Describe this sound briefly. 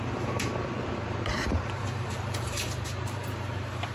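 Light handling noises, a few faint clicks and rustles of hands working among the wiring and plastic connectors inside a vending machine.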